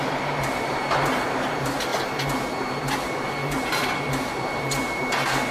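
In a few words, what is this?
forging hammer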